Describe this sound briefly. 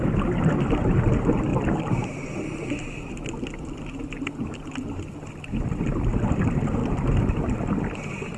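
Scuba diver's regulator underwater.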